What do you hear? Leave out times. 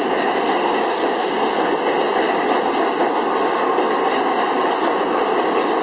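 Two New York City Subway trains, an R160 Q train and a B train, running through the station on the tracks either side of the platform, their wheels rumbling on the rails.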